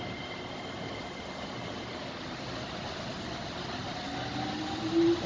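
Tokyo Monorail 10000 series train pulling away from the platform: a steady running rumble, with its motor whine rising in pitch over the last second and a half as it gathers speed.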